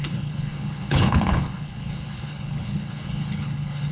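A metal tool clanks once, sharply, against the steel parts of a snowmobile rear suspension skid about a second in, over a steady low hum, with a few faint clicks later.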